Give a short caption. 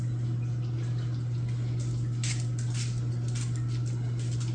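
Saltwater reef aquarium's equipment running: a steady low hum of its pumps, with faint scattered drips and ticks of water from the tank's circulation.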